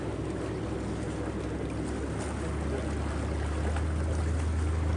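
Boat engine running with a steady low hum over a hiss of water and wind. The hum grows stronger about halfway through.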